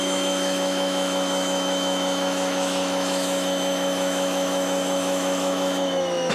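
Giraffe Tools Grandfalls 2200 PSI wall-mounted electric pressure washer running with the gun trigger held: a pretty loud, steady motor-and-pump whine. Near the end it shuts off and winds down with a falling whine.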